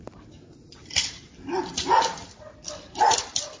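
Belgian Malinois barking a few times in short, sharp bursts while straining on its leash, the barks starting about a second in.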